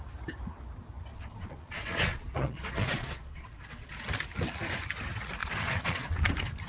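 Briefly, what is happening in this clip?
Several cats eating dry kibble from steel bowls: many irregular crunches and clicks of chewing, close by.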